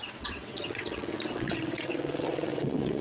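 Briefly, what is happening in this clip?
Motorised sliding gate opening.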